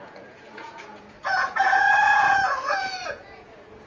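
A rooster crowing once, starting about one and a half seconds in: one long call of nearly two seconds that drops in pitch at the end.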